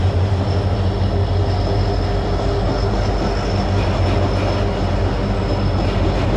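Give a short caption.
Freight train of goods wagons running steadily across a steel truss bridge: a continuous low rumble with a fast clickety-clack of wheels, and a faint thin high whine through much of it.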